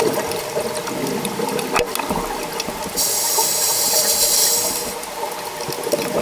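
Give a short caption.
Scuba regulator breathing underwater, recorded through the camera housing.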